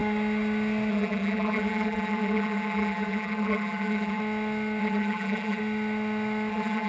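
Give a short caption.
Radio-controlled model plane's motor and propeller running with a steady whine.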